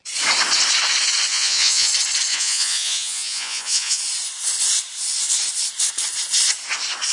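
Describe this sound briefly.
Compressed-air blow gun blasting a jet of air over a plastic air-filter cover to blow the dust off it.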